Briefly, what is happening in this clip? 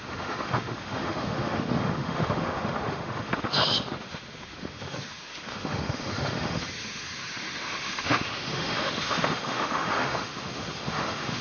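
Wind buffeting the microphone in uneven gusts over the rush of a swollen, muddy river in flood.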